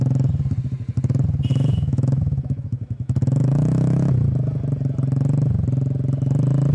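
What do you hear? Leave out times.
TVS Ntorq 125 scooter's single-cylinder four-stroke engine revved over and over.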